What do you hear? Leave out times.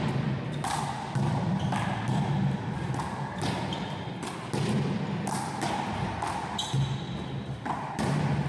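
One-wall handball rally: a small rubber handball struck by hand and smacking off the wall and floor over and over, echoing round a sports hall, with trainers squeaking on the court.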